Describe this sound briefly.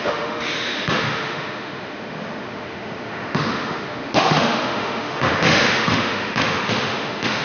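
Basketballs bouncing on a hardwood gym floor.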